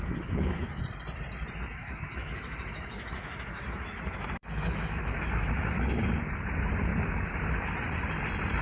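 Kolecer, wooden wind-driven propellers on tall bamboo poles, whirring in the wind with a dense droning sound that swells and fades with the gusts. The sound cuts out for a moment about halfway through.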